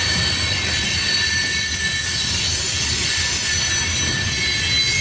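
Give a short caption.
Freight train of CSX coal cars rolling steadily past, with a low rumble of wheels on rail and a high-pitched squeal of wheels against the rail.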